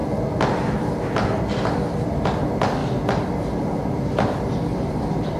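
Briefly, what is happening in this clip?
A piece of chalk tapping on a blackboard as an equation is written out.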